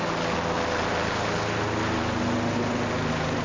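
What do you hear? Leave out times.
Helicopter flying overhead: a loud, steady engine and rotor noise with a slowly shifting hum.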